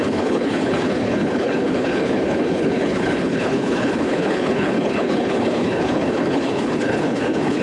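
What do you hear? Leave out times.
Empty covered grain hopper cars of a freight train rolling past at speed: a loud, steady rumble and clatter of steel wheels on rail, with a faint steady high ring over it.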